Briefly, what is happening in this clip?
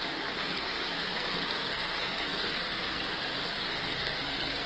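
Garden pond waterfall running steadily: a constant splashing of falling water.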